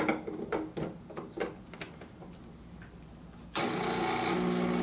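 Clicks and knocks as the portafilter is locked into the group head and glass cups are set on the metal drip tray. About three and a half seconds in, the Lelit PL41TEM's vibratory pump switches on with a sudden steady hum as the espresso shot starts brewing.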